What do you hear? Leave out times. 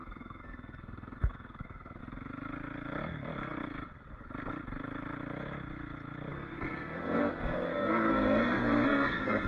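Suzuki RM-Z450 four-stroke single-cylinder dirt bike engine revving up and down under way.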